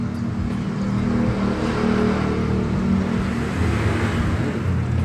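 A motor vehicle passing, its engine and road noise swelling near the middle and easing off over a steady low hum.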